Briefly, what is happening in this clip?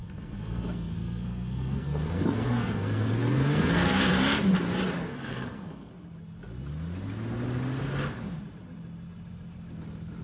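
Jeep Cherokee XJ engine revving in repeated throttle bursts while climbing a muddy hill, each rev rising and falling in pitch.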